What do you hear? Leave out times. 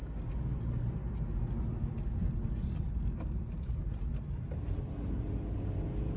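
Steady low rumble of a moving car's engine and tyres heard from inside the cabin.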